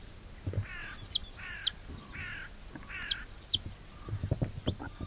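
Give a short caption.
Shepherd's whistle giving commands to a working sheepdog.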